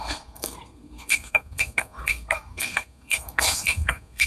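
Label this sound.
clicks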